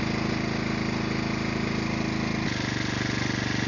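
Kohler Command 12.5 hp single-cylinder engine of a John Deere LA105 lawn tractor running steadily with a fast, even beat. Its tone shifts abruptly about two and a half seconds in.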